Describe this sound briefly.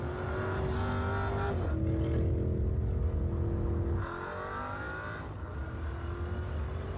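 Porsche Cayenne Turbo GT's 4.0-litre twin-turbo V8 accelerating hard, its pitch climbing through each gear and dropping at each upshift. Several runs are cut together, with brief dips in level between them.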